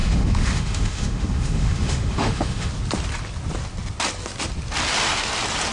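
Footsteps on gravelly ground and a few sharp wooden knocks as lumber is set down on a plastic tarp, with a short rustle near the end.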